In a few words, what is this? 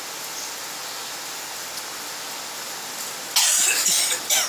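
retching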